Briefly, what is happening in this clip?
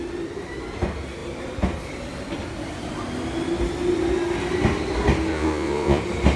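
A stainless-steel JR East commuter electric multiple unit pulls out of the station. Its inverter-driven traction motors whine, rising in pitch as the train speeds up, while the wheels click over the rail joints, faster and louder as the cars roll past.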